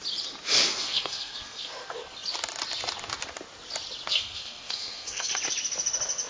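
Small birds chirping, with a buzzy high trill about five seconds in, and a quick run of sharp clicks and rustles around the middle.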